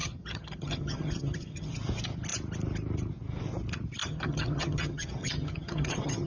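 A cat nibbling and chewing on a person's finger: quick, irregular crisp clicks of its teeth, over a low steady purr. The sound cuts off shortly before the end.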